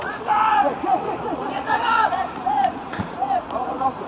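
Several players shouting and calling to each other across an outdoor football pitch in short, overlapping calls, with a couple of short knocks among them.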